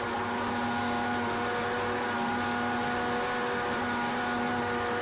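Electric countertop blender running steadily at full speed, puréeing a watery onion marinade until smooth. It is switched off at the very end and its motor begins to wind down in pitch.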